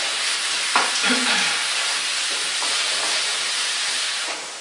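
Steady background hiss of the recording, with one faint click about a second in and a brief soft murmur just after it.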